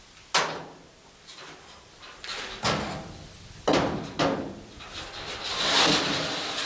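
Wooden stakes and boards knocking against a utility trailer's wooden bed and sides as they are handled, four sharp knocks in all, two of them close together. From about five and a half seconds in comes a rough scraping noise, like wood or wire dragged across the bed.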